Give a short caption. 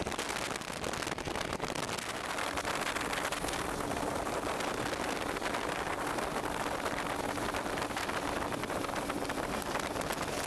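Twin supercharged Mercury Racing 575ci big-block V8s idling rough at the dock.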